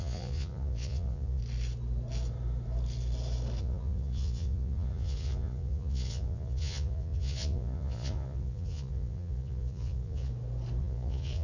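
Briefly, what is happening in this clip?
Merkur 34G double-edge safety razor scraping through lathered stubble in short, repeated strokes, each a brief crisp rasp of cut whiskers. A steady low hum runs underneath.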